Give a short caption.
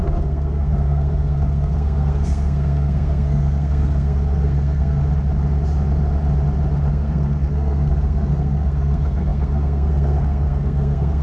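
Steady running noise from a moving road vehicle, with engine and road rumble and no change in pace.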